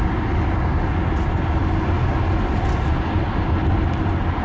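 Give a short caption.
Steady road and tyre noise heard inside the cabin of a Tesla electric car cruising at highway speed, a low even rumble with no engine sound.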